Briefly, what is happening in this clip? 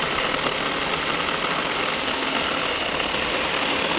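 Tomyvic 6-inch battery-powered mini electric chainsaw running steadily as it cuts through a fallen log.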